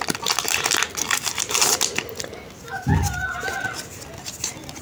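Foil wrapper of a Pokémon card booster pack crinkling and tearing open: a run of faint, quick crackles over the first two seconds or so.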